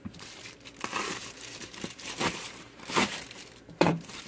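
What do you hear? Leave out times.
Plastic bubble mailer being cut open with a pocket knife and pulled apart.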